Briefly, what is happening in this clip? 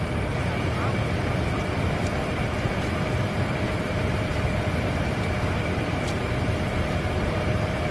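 Niagara Falls roaring steadily, an even rush of falling water that never changes, with indistinct crowd voices underneath.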